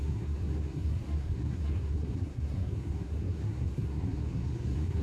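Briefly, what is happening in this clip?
Motorcycle and road-traffic engines idling, a low steady rumble.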